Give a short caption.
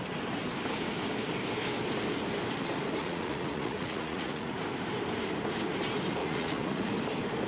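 Excursion train's passenger cars and caboose rolling past with a steady rumble and the clickety-clack of wheels over rail joints.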